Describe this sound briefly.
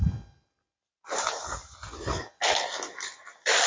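Zipper of a polyester tent door being pulled open in a few short runs.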